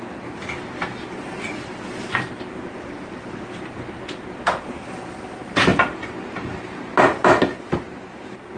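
The wooden legs of a painting easel knocking and clattering against each other and the workbench as they are handled and pulled apart. There are a few light knocks, then louder wooden clacks, the loudest a pair close together about three-quarters of the way in.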